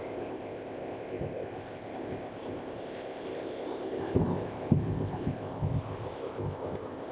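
Steady rush of water pouring through a concrete weir gate and churning in the channel below. A few louder low buffets of wind on the microphone come about four and a half to five and a half seconds in.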